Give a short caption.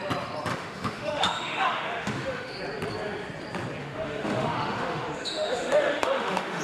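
Indoor basketball game: a basketball bouncing on a hardwood floor, sneakers squeaking, and players calling out, all echoing in a large gym.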